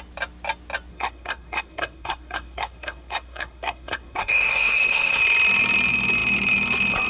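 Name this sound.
alarm clock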